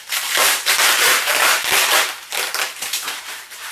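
Clear plastic packaging bag crinkling and crackling as hands pull it open, loudest and densest in the first two seconds, then lighter crinkles.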